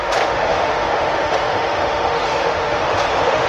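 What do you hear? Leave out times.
Yamaha Ténéré 250 motorcycle's single-cylinder engine idling amid steady traffic noise.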